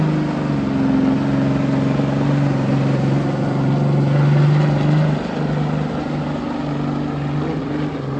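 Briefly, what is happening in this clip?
Semi truck's diesel engine working hard under load while pulling a weight-transfer sled.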